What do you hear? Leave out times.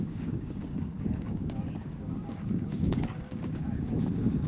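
A horse galloping on grass, its hoofbeats thudding in a steady run.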